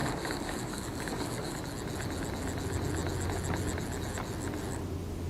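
Fly reel's click ratchet ticking fast and evenly as line is wound in, stopping about five seconds in.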